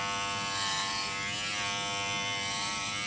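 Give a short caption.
Electric dog grooming clipper running with a steady hum.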